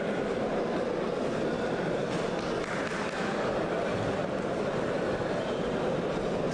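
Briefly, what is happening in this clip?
Audience applauding steadily in a large sports hall.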